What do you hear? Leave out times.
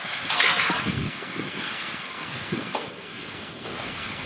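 Wind buffeting the microphone over the scrape of a wooden straightedge drawn across freshly applied cement render.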